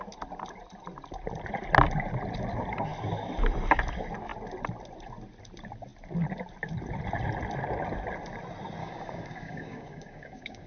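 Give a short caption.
Scuba diver's regulator underwater.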